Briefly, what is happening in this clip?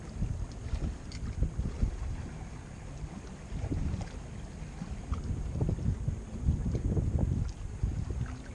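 Wind buffeting the microphone in irregular low gusts.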